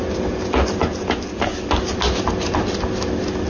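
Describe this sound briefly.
Scattered light clicks and taps over a steady hum.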